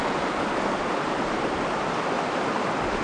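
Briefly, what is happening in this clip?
River current rushing over boulders and around the angler's legs close to the microphone, a steady rushing noise.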